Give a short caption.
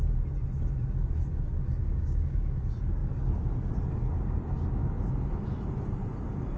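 Steady low rumble of a car's engine and tyres heard from inside the cabin while driving slowly in city traffic.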